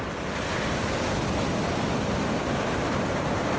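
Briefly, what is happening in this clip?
Pacific Ocean surf breaking and washing up a sand beach: a continuous rushing roar that swells and ebbs with each wave.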